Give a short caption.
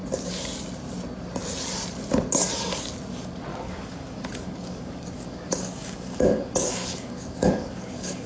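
Wet sourdough dough being squeezed and mixed by hand in a stainless steel bowl, with soft sticky squelching and several sharp knocks against the metal bowl.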